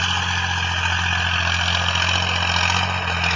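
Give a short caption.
Fiat 480 tractor's diesel engine running steadily under load while pulling a cultivator through the soil.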